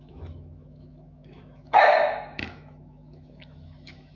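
A dog barks once, loudly and suddenly, about two seconds in, followed by a short second sound. Faint clicks come afterwards.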